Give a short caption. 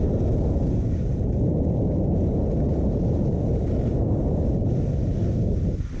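Wind buffeting a GoPro Hero5 Black's microphone on a downhill ski run, a loud, steady low rumble mixed with skis sliding on snow.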